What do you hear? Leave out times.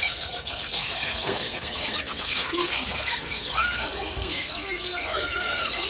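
Lovebirds chattering in their breeding cages: a dense stream of short, high chirps and squeaks, with a few lower sliding calls.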